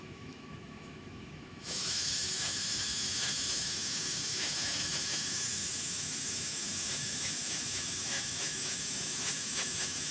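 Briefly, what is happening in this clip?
Slow-speed dental handpiece spinning a polishing cup on a freshly cured composite resin filling: a high hiss with a steady whine.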